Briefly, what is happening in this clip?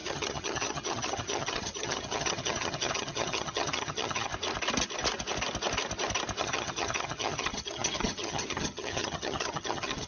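1½ horsepower Novo hit-and-miss stationary engine running.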